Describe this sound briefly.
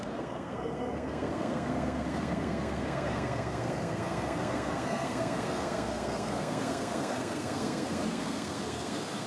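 City buses running through a tiled underground bus tunnel: one pulls away from the platform and another approaches. The result is a steady, echoing vehicle rumble with a faint whine that glides in pitch.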